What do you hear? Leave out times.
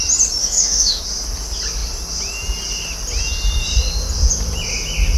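Forest ambience: a steady high insect drone with a fast pulse.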